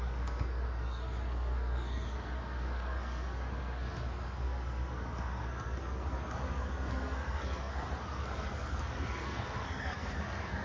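Steady low outdoor rumble with faint knocks of soccer balls being kicked now and then.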